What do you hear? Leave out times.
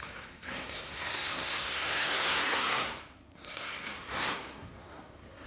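A large sheet of drawing paper being ripped off a wall.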